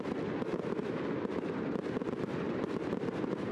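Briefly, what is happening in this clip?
Aerial fireworks display going off in a dense, unbroken barrage: many shell bursts and crackles overlap with no pauses between them.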